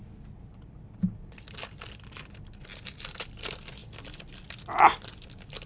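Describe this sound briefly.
Foil wrapper of a Panini Black Gold football card pack being torn open and crinkled by hand.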